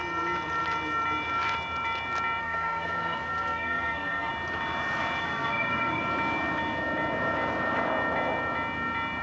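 Grade-crossing warning bell ringing steadily while a freight train's rumble grows louder as it approaches, swelling in the second half.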